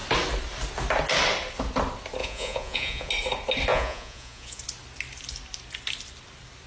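Clicks and knocks of a bottle being handled, with a squishy squirt as product is dispensed from it into the palm about three and a half seconds in.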